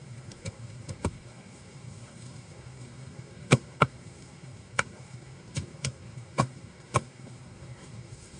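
Meat cleaver chopping steamed chicken on a thick round wooden chopping block: about ten sharp chops at uneven intervals, the loudest two close together about three and a half seconds in, over a steady low hum.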